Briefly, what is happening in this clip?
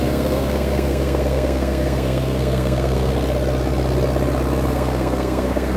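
Sonalika DI 750 tractor's diesel engine running steadily under heavy load, holding an even pitch as it pulls a disc harrow through ploughed soil.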